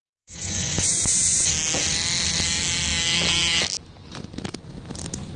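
A loud, steady electric buzz from a small motor, cutting off suddenly about three and a half seconds in, followed by a few faint light taps.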